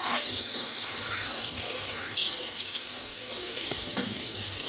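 Hot oil sizzling in a steel kadhai as fried besan gatte, browned and done, are lifted out with a slotted metal skimmer. A few sharp clinks of the skimmer against the pan come through the sizzle.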